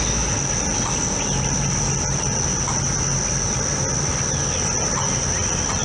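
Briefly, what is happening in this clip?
Wetland ambience.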